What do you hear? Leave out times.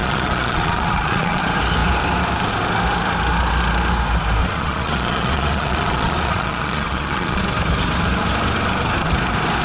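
Go-kart engine running at speed, heard from on board the kart, with the noise of other karts around it.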